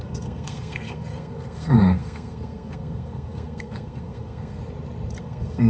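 A man biting and chewing a crunchy fermented kosher dill pickle: small crisp crunches and clicks of the bite and chew. Twice a short hum from him falls in pitch, about one and a half seconds in and again near the end, louder than the chewing.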